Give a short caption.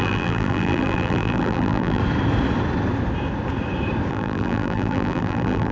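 Riding a Bajaj Dominar 400's single-cylinder engine through city traffic: steady engine and road noise.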